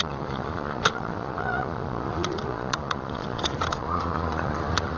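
City street traffic noise: a steady rumble of engines and tyres, with irregular sharp clicks and a few short squeaky glides.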